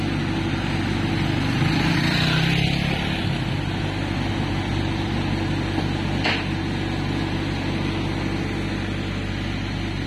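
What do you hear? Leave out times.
Heavy diesel engine idling steadily.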